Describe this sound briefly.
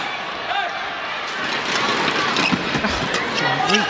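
A badminton doubles match in an arena: sharp racket hits on the shuttlecock and short shoe squeaks on the court, over crowd noise.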